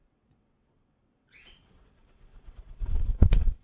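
A pet cockatiel's wings flapping close to the microphone as it flies onto a shoulder: a loud, short burst of rushing air noise near the end, after a faint brief sound about one and a half seconds in.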